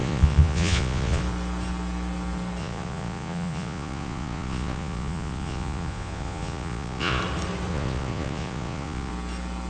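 Steady electrical mains hum from the sound system, with a faint brief noise about half a second in and a louder short scuffing noise a little past six and a half seconds in.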